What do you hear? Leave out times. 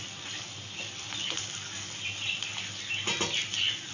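Sliced onions and green chillies sizzling in hot oil in a steel karahi, frying until half-browned. A wooden spatula stirs and scrapes the pan.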